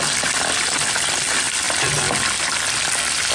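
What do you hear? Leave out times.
A spiny porcupine pufferfish skin deep-frying in hot oil, with a steady loud sizzle and hiss of bubbling oil.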